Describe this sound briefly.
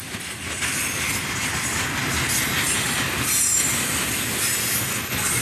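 Double-stack intermodal freight train rolling past at close range: a steady rumble and clatter of steel wheels on the rails.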